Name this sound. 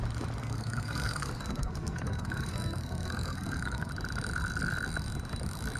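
fishing reel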